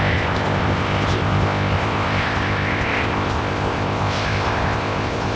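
Steady rushing roar of heavy rain and a distant waterfall running full in the downpour, with a low, even rumble underneath.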